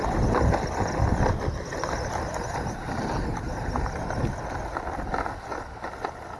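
GPTOYS S926 1:12 scale 4WD RC truck driving over rough, rocky ground: its motor running under irregular clattering knocks from the tyres and chassis, fading as it moves away.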